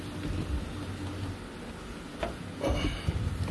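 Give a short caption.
Handling noise of an LED bulb being fitted into a car's fog-lamp housing.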